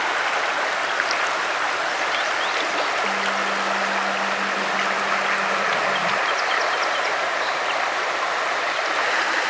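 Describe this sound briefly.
Shallow, rocky trout stream running, a steady rush of water over stones.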